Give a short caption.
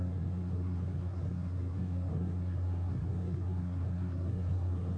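Cabin noise of an Embraer E190 climbing out after takeoff: its wing-mounted GE CF34-10E turbofan engines running at climb power, a loud, steady low drone.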